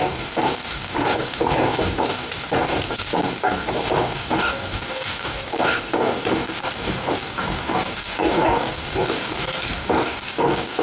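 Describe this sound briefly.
Sliced shallots and dried Kashmiri chillies sizzling in hot oil in a pan, with a utensil stirring and scraping them in quick, repeated strokes.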